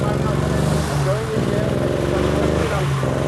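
A BMW 325iS straight-six engine running steadily at idle as it is prepped for spinning. Voices are heard over it.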